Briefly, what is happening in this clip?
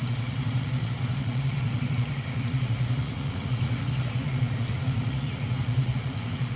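A machine running steadily with a low hum.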